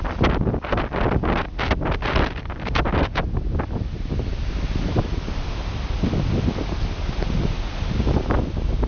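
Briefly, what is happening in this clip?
Strong wind buffeting a handheld action camera's microphone in loud, uneven gusts.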